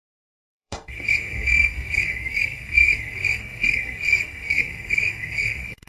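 Cricket chirping: a regular run of chirps, about two and a half a second, starting after a second of silence and stopping shortly before the end.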